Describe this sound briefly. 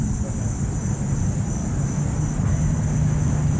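Steady high insect chorus of crickets, with a low rumble beneath and a few faint clicks.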